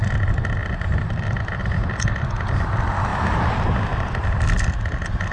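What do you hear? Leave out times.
Wind rush and road noise on a bike-mounted GoPro riding along a road, with passing cars swelling and fading a few times.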